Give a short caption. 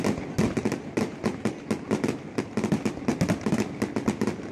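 Fireworks display: an unbroken, dense run of bangs and crackles as many rockets and shells go off in quick succession.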